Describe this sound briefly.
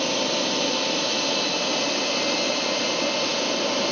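Model gas-turbine engine of a Vario XLC RC helicopter running on the ground with its rotors turning, a steady jet-like whine over rushing noise. Its tones rise slowly in pitch and it grows slightly louder as the rotor spools up toward lift-off.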